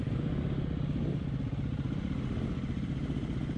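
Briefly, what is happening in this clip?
Dirt bike engine idling close by, a steady fast putter with no change in revs.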